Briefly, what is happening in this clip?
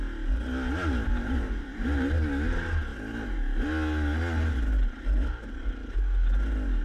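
SmartCarb-carbureted KTM dirt bike engine revving up and down over and over as the bike is worked along rocky single track, with scraping and clattering.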